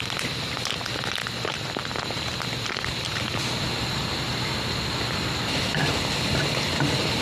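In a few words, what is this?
frying food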